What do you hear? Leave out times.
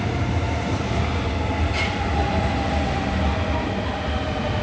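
Sydney Metro Alstom Metropolis driverless train pulling into the platform and braking: its motor whine glides steadily down in pitch as it slows.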